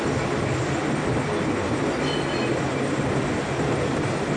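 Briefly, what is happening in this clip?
Steady mechanical rumble with a low hum from a ship's deck crane working as it lifts and swings an excavator.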